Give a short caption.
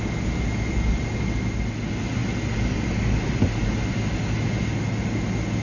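Cabin noise of a Boeing 777-300ER taxiing after landing: a steady low rumble and hiss from the engines at idle and the airflow, with a faint steady high whine running through it.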